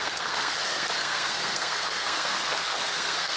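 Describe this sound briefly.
Rain falling steadily on a wet concrete garden path and patio: an even hiss with scattered sharp ticks of drops striking.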